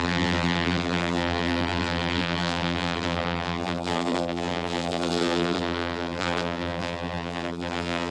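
Double-stack intermodal freight train's well cars rolling past at close range: a steady rumble of steel wheels on rail with clickety-clack and a few sharp clanks.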